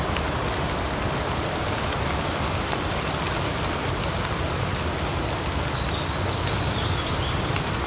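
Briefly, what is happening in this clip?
Steady rain falling, a constant patter that starts after a moment of dead silence.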